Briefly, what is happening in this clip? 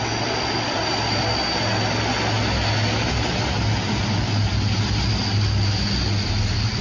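Four-engine turboprop airliner's engines and propellers droning steadily during a runway roll-out.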